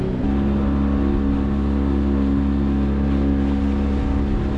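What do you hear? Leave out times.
Small fishing boat's engine running under way, with water rushing and spraying along the hull.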